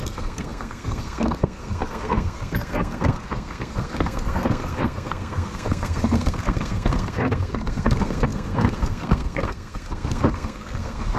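Lapierre Zesty full-suspension mountain bike ridden over a rough, rocky trail: a dense, continuous clatter of knocks and rattles from tyres, suspension and drivetrain.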